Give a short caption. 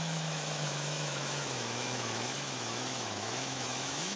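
The turbocharged 466-cubic-inch diesel of an International Harvester hot farm pulling tractor runs at full throttle under sled load. Its pitch sinks steadily as the engine lugs down.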